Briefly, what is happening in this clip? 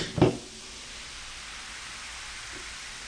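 Two shaken cans of Coca-Cola pulled open together.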